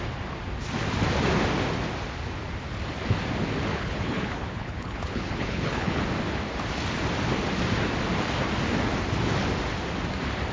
貓公石沙灘, Lieyu Township - At the beach
At the beach, Sound of the waves
Zoom H2n MS +XY